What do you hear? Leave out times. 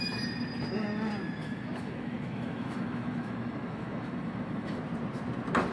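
Korail Class 351000 electric train slowing on the approach to a station, heard from inside the car.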